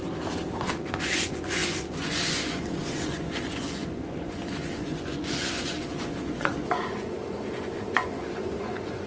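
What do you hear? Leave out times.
Soft rustling and swishing of a flour tortilla being folded and handled on a wooden cutting board.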